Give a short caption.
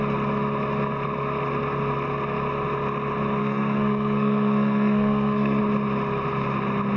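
Tow boat's engine running steadily at speed over the rush of water and spray along the hull.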